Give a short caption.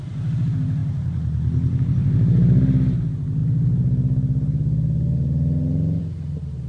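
Car engines revving hard on snow, the pitch rising and falling again and again as the cars are driven sideways.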